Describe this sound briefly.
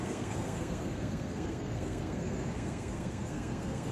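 Steady rushing of fast whitewater pouring through a lake spillway, a constant low, even roar with no breaks.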